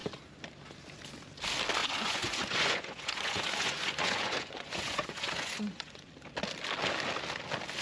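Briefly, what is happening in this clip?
Plastic bags, foil snack wrappers and cardboard rustling and crinkling as gloved hands rummage through a dumpster full of discarded packaging, in irregular bursts with short pauses.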